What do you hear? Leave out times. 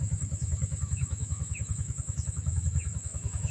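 Insects trilling in one steady high note over a low, even rumble, with a few faint ticks.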